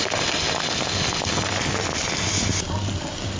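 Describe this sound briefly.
A pot of food sizzling on a small wood-burning camp stove, with the wood fire crackling underneath.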